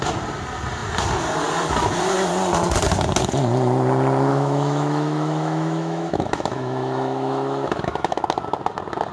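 Rally car engine under hard acceleration, its pitch rising steadily for a couple of seconds, then holding briefly. Near the end comes a rapid run of sharp crackles and pops.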